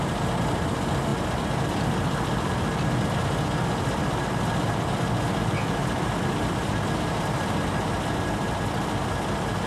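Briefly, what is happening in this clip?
Train wheels squeal briefly as loaded coal hoppers roll past. After a cut, the diesel engine of a CSX EMD GP39-2 locomotive runs steadily at idle close by.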